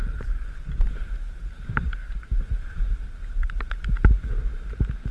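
Dog sled gliding over a snowy trail: a steady rumble from the runners, broken by frequent short knocks and rattles from the sled as it bumps along.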